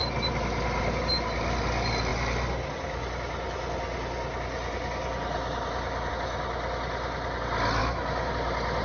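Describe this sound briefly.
Crawler bulldozer's diesel engine running steadily while the dozer works, pushing soil with its blade.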